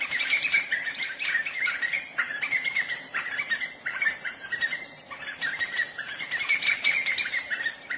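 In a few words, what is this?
nunbird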